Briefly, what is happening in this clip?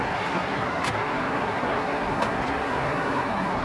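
Steady road traffic noise from cars passing on the street, with a few faint sharp cracks scattered through it.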